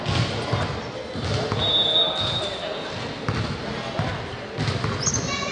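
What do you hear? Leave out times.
A basketball bouncing repeatedly on an indoor court during a game, under steady spectator chatter echoing in a large gym.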